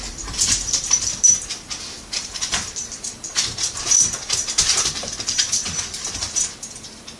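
Beagle puppy playing tug on a hardwood floor: rapid clicks and scrabbling of its claws on the boards, with a few short high whimpers. The sharpest clicks come about one and three and a half seconds in.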